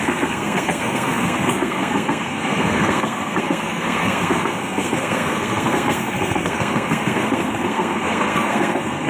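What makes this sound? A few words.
passenger train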